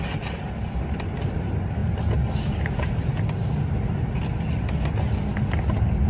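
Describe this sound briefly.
Steady low rumble of a Mercedes-Benz S-Class driven slowly, heard inside the cabin, with a few faint clicks.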